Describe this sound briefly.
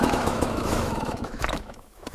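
Yamaha YZ250 two-stroke dirt bike engine running steadily at low revs.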